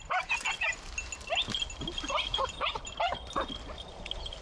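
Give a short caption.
Podenco hounds yelping in quick, high-pitched cries, several overlapping, the excited hunting cry of hounds working game in the brush.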